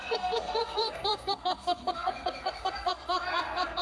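A person laughing hard in a rapid, even run of high-pitched "ha-ha" bursts.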